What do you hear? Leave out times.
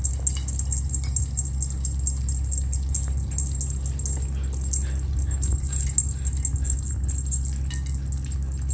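Steady low hum under scattered small clicks and faint jingling from the little bells on month-old puppies' collars as they move about.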